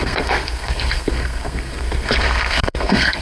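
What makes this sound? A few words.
fish splashing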